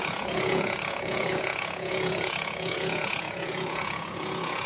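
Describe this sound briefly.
Core-filled pet food extrusion line running: the extruder and the roller cutter that crimps the filled ropes into pillows make a steady machine noise with a rhythmic rasping pulse.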